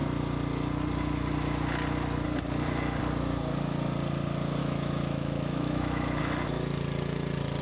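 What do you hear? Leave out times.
Sugarcane juice press machine running steadily with a continuous motor hum.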